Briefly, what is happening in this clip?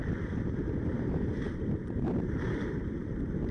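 Wind rumbling over a moving skier's camera microphone, with the hiss of skis sliding and scraping on groomed snow.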